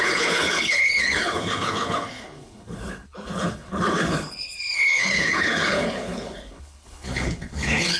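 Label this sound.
animal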